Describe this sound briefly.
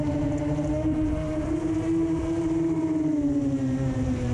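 Electric motor and propeller of an FPV model aircraft whining steadily in flight over a rushing noise.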